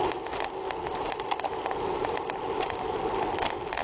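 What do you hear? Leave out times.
Road bicycle riding over rough pavement, heard through a handlebar-mounted action camera.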